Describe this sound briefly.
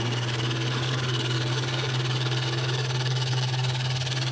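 Radio Shack Robotic Banker toy robot arm running through its coin-fetching cycle.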